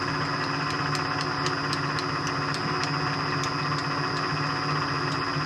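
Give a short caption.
Milling machine spindle running with an end mill cutting scallops into the rim of a metal handwheel: a steady whine over the cutting noise.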